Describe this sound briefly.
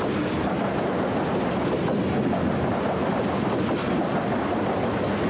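Covered grain hopper cars of a freight train rolling past at close range: a steady, loud noise of steel wheels running on the rails, with occasional sharp clicks.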